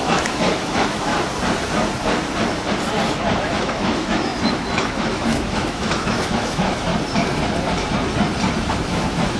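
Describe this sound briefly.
GWR steam locomotive pulling away: a steady hiss of steam.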